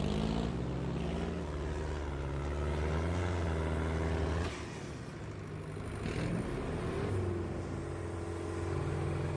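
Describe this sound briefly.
Sonalika 750 tractor's diesel engine running hard under load.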